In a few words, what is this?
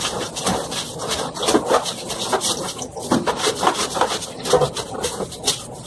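floor scrubbing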